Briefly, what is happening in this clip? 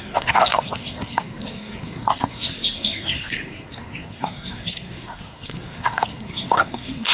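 Pearls clicking against one another and the shell as they are picked out of an opened freshwater mussel and gathered in the hand: a run of short, sharp separate clicks.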